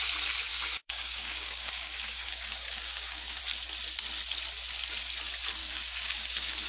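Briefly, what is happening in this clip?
Hot oil sizzling steadily around breaded fillets frying in a pan.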